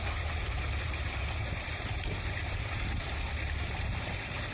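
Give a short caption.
Steady rush of water from a manmade waterfall pouring into a pool.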